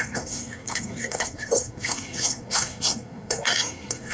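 Spoon stirring thick muffin batter in a glass mixing bowl: irregular soft scrapes and clicks against the glass, a few each second.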